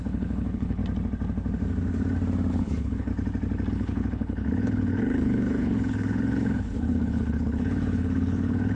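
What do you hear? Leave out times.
CFMOTO 1000 ATV's V-twin engine running under way on a trail, its revs rising and falling repeatedly as the throttle is worked.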